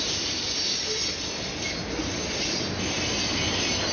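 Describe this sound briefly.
Freight cars of a CSX train, boxcars and tank cars, rolling past close by.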